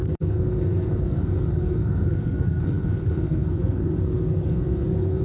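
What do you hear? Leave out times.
Steady cabin noise of a jet airliner in flight: the even rush and hum of the engines and airflow.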